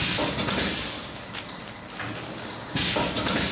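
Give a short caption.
Pneumatic pouch packing machine cycling steadily.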